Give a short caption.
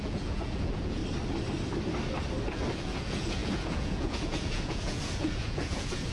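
Passenger train heard from aboard a moving coach: a steady rumble of wheels on the track.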